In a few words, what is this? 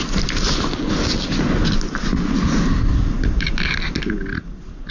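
handling noise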